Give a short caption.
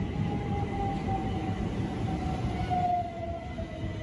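Southern Electrostar electric multiple unit running along the platform.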